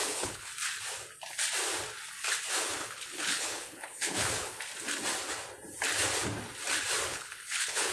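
Hands stirring and turning oil-coated rolled oats, seeds and nuts in a plastic bowl: a repeated rustling swish with each stroke, about one or two a second.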